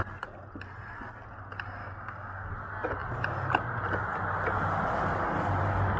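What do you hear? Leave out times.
Vehicle noise: a steady low hum under a broad wash of traffic-like noise.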